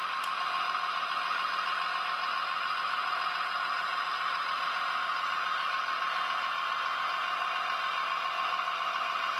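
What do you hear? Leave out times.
RC hydraulic excavator (a 956 model) running, its hydraulic pump giving a steady, many-toned whine as the arm and grapple swing.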